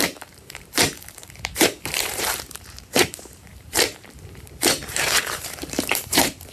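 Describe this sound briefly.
Hands kneading and stretching thick glossy slime: wet, sticky crackling broken by frequent sharp pops and clicks, with a few short pauses between squeezes.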